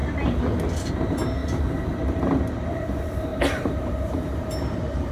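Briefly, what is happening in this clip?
Yamanote Line electric commuter train running on the rails, rumbling, with a few sharp clicks from the track. Its motor whine falls slowly and steadily in pitch and the running noise fades, as the train slows for the next station.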